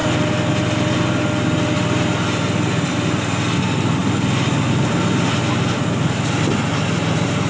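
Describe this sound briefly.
John Deere S670 combine harvester running steadily while threshing wheat, its engine and machinery making a continuous drone with a steady whine over it.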